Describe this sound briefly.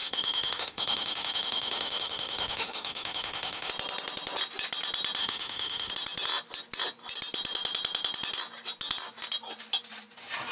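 Hand hammer striking a red-hot flat iron bar on an anvil in rapid ringing blows, drawing the bar out.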